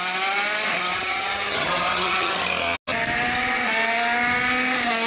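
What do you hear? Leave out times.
Several go-kart engines revving hard and easing off through the corners, their pitch repeatedly climbing and falling as the karts accelerate and brake, with more than one kart heard at once.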